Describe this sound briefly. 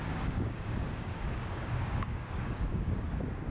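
Wind buffeting the camera microphone, a heavy fluttering rumble, over the steady hum of street traffic.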